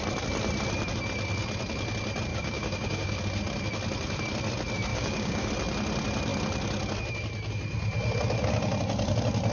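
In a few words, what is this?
dragster engine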